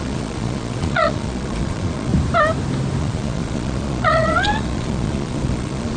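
Munchkin kitten meowing softly four times, short high meows a second or two apart; the last two rise in pitch at the end.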